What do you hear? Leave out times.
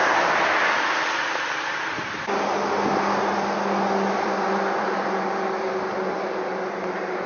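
Road traffic.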